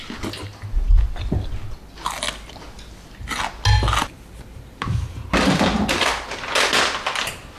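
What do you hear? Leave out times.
Mealtime sounds: chewing, with a spoon knocking and clinking against a ceramic soup bowl and dishes being set down in many short, scattered knocks.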